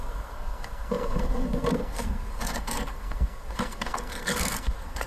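Hands handling small objects on a dresser top: scattered light clicks, taps and rubbing as a small box is picked up and its lid opened, with a cluster of clicks after four and a half seconds.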